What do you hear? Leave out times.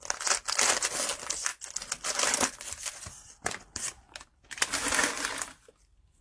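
Cellophane wrappers of trading-card cello packs being torn open and crinkled, in a series of irregular rustling bursts with a few sharp crackles.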